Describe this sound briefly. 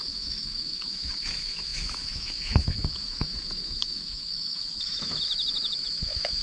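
Crickets chirping in a steady, unbroken high trill.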